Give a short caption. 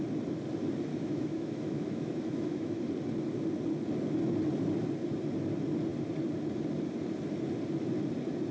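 Steady cabin noise of a Boeing 777-200 in its climb after takeoff: the twin jet engines and rushing air, a low, even drone heard inside the economy cabin.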